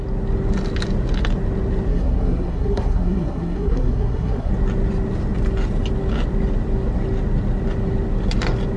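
Steady low hum of a car idling, heard from inside the cabin, with scattered small clicks and crinkles from eating a sandwich off its paper wrapper, a cluster of them near the end.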